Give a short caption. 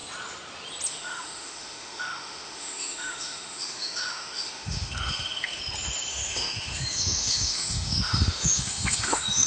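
Small birds chirping and calling in a rural field.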